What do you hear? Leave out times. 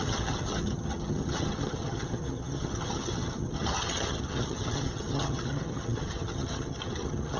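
Soft crinkling and rustling of deco mesh and ribbon being handled and pushed into a wreath, in scattered faint crackles over a steady background hiss.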